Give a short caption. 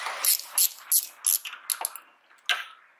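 Tool work on a Honda BR-V's tailgate strut fasteners: many sharp metallic clicks and ratcheting, with stretches of steady whirring from an electric ratchet wrench turning a 10 mm socket.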